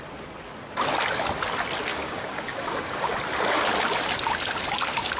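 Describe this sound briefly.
Water splashing and sloshing as a large dinosaur's feet wade through a shallow stream.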